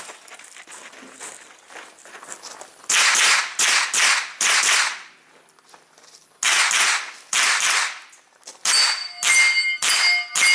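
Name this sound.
gunshots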